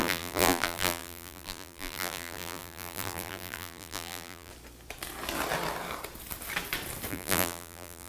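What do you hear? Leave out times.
Plastic shrink wrap being slit with a utility knife and pulled off a styrofoam box, crinkling and tearing in irregular bursts throughout.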